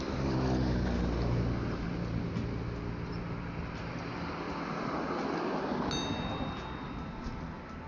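A road vehicle passing on the road close by, its engine hum and tyre noise loudest about half a second in and then slowly fading away. A single sharp click with a brief high ring comes about five and a half seconds in.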